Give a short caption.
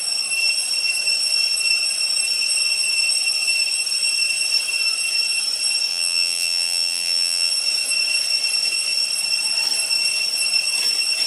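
Steady, high-pitched insect drone that holds one pitch without a break, layered in several tones, over faint rustling background.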